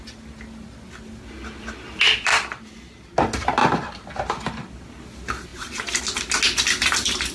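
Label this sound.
hands rubbing lotion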